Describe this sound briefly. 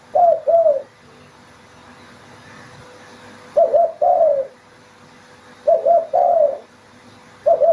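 Spotted dove cooing.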